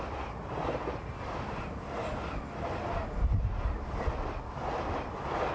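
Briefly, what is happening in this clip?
Passenger train passing at speed on the adjacent track.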